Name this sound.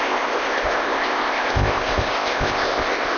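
river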